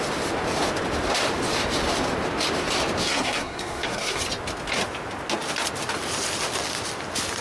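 Irregular scuffs and knocks, one sharper knock about five and a half seconds in, over a steady hiss.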